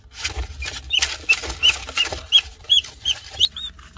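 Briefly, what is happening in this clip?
Newly hatched chicken chicks peeping.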